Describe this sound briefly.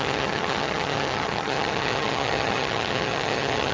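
Daedong tractor's diesel engine running steadily under load, driving a rear rotary tiller through the soil.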